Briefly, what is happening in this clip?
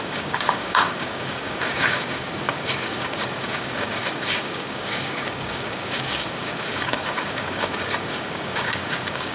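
Copper tissue foil paper crinkling and crackling as it is folded and creased by hand, with irregular sharp clicks.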